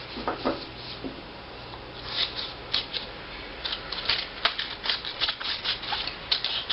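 Paper strip being handled and rustled, then small scissors snipping through folded paper in quick repeated cuts from about four seconds in, growing more frequent toward the end.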